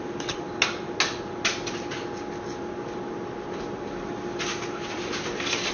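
Scattered light clicks and knocks, then denser rustling and clicks from about four and a half seconds in, as a person moves quickly about a kitchen, over a steady faint hum.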